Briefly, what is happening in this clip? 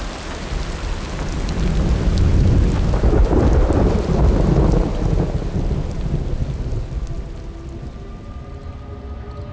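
Thunderstorm.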